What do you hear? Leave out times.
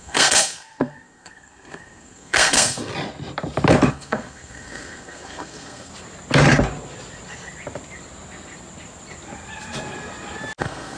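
Hitachi NT50AE2 pneumatic 18-gauge brad nailer firing brads into plywood.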